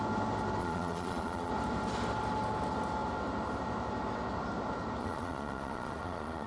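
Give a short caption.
Class 67 diesel locomotive, with its EMD two-stroke V12 engine, propelling a loco-hauled passenger train away, the engine and rail noise fading steadily as it recedes.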